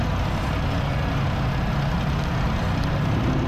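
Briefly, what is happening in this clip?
E85 flowing from a gas-station pump nozzle into a plastic gas can: a steady rush over a low, even hum.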